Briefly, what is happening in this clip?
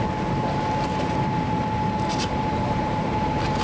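Boat engine running steadily, a constant drone with a high whine over it that stays unchanged throughout.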